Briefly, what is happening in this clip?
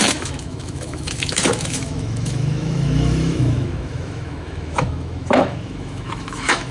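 Unboxing handling sounds: cellophane shrink-wrap on a phone box being cut and pulled off and plastic crinkling, with a scattered series of sharp clicks and taps as the box and its contents are handled.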